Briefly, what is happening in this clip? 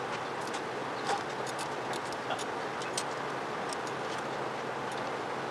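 Scattered small clicks and clinks of metal parts and tools being handled as a motorcycle's front forks are fitted, over a faint steady hiss.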